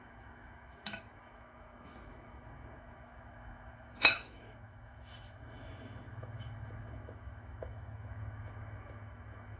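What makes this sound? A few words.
hard object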